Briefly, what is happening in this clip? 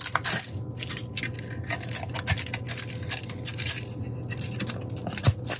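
Support material being snapped and torn off a 3D-printed plastic case with needle-nose pliers: irregular crackling, clicking and snapping of breaking printed plastic.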